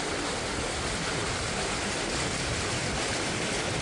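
Steady rushing of floodwater covering a street, with rain falling on it.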